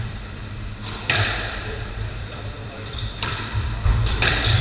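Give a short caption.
Squash rally.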